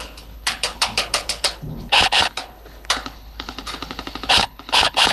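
Airsoft guns firing bursts of rapid snapping shots, about nine a second, with louder clusters about one and a half seconds in and near the end.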